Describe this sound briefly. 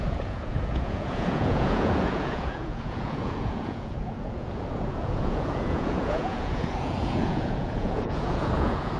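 Small waves washing up on a sandy beach and drawing back.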